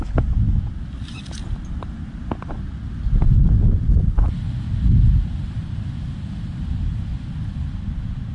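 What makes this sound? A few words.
wind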